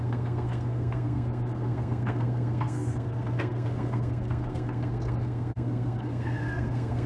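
A cat meowing in protest, with one clear meow about six seconds in, over a steady low hum and scattered light clicks.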